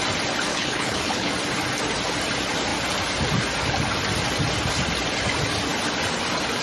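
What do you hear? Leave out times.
Steady rushing hiss of water flowing in a stream channel.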